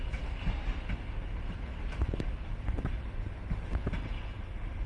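Railway car rolling slowly over the tracks with a steady low rumble, broken by sharp paired knocks as the wheels cross rail joints and points.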